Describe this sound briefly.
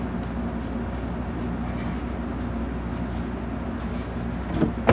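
Paintbrush strokes on canvas.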